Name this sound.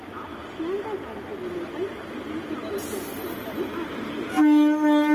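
freight train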